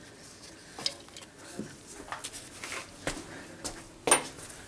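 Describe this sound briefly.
Metal hand tools and lathe parts clinking and knocking as they are handled and set down on a cluttered toolbox top.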